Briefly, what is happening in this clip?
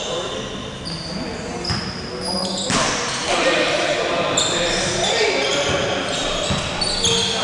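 A basketball bouncing on a hardwood gym floor during play, with many short thuds, mixed with players' indistinct shouts and calls, all echoing in a large gym.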